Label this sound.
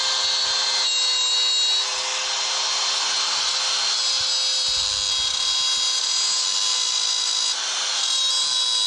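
router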